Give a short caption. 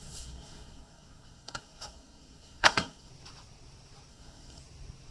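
Hands handling and picking at a Samsung HQ-S71 lithium-ion pouch phone battery.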